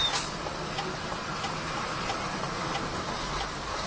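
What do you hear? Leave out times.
Mercedes-Benz Axor 1840 truck's diesel engine running steadily while the truck drives slowly, heard from inside the cab.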